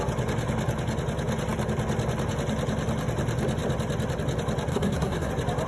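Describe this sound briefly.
Computerized embroidery machine running steadily, its needle stitching rapidly and evenly through hooped fabric.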